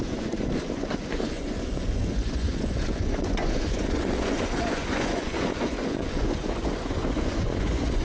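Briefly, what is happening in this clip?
Steady rushing noise of a mountain bike riding down a snow-covered road: tyres rolling over snow with wind buffeting the chest-mounted camera's microphone, swelling at times.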